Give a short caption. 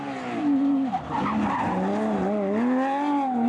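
Porsche 911 GT3 rally cars' flat-six engines at speed, two passes in a row, the engine note climbing, dropping and wavering with gear changes and throttle lifts.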